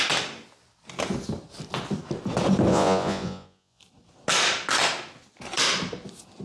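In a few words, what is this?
dropped object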